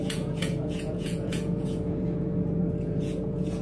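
Carrots being peeled with a hand vegetable peeler: quick rhythmic scraping strokes, about three a second, thinning out after the first couple of seconds, over a steady low hum.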